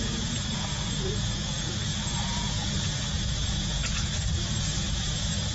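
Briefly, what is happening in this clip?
Insects droning steadily at a high pitch over a low background rumble.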